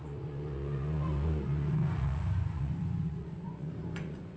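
A motor vehicle's engine passing by: it grows louder to a peak about two seconds in, then fades away.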